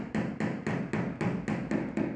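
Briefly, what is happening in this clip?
Small hammer striking a tap-down punch held against a car roof panel in paintless dent repair, knocking down the metal around a dent.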